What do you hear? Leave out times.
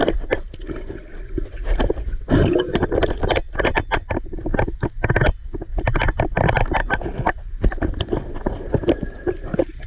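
Muffled underwater sound picked up by a camera submerged in a water-filled cave: irregular bubbling and gurgling with many short knocks and scrapes as the camera moves through the passage.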